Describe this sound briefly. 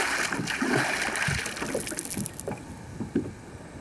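River water splashing as a swimmer ducks under the surface.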